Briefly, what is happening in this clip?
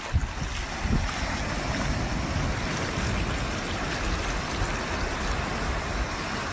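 Ocean surf washing up on a beach, a steady rushing noise.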